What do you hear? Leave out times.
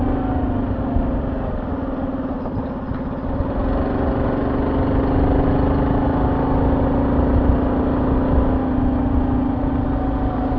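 Honda C70's single-cylinder four-stroke engine running through a banana-style aftermarket exhaust while riding, a steady exhaust note over wind rumble on the microphone.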